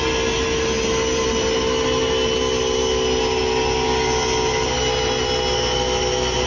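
Ryobi 18V cordless tire inflator's compressor running steadily as it pumps a car tyre up, the pressure climbing through the 20s PSI.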